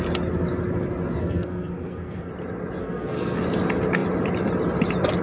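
A steady low engine hum, with a spinning rod being cast out about three and a half seconds in.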